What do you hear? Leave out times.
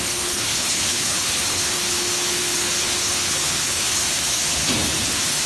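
D&S Super 5000 in-bay automatic car wash spraying water over a car.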